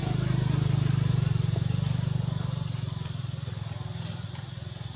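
A motor vehicle's engine running past, a low pulsing hum that grows to its loudest about one and a half seconds in and then fades.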